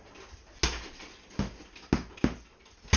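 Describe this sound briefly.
A heavy punching bag struck again and again with a hand-held tomahawk.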